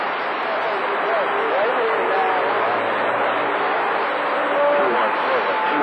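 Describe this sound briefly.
CB radio receiving skip on channel 28: several distant stations' voices come through the receiver's speaker at once, overlapping and hard to make out, with steady whistling tones running under them.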